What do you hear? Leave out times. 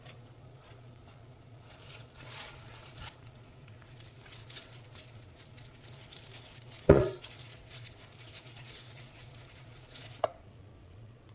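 A plastic-gloved hand tossing scallions in thick chili seasoning in a stainless steel bowl.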